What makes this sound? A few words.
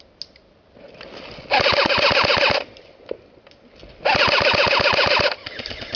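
airsoft gun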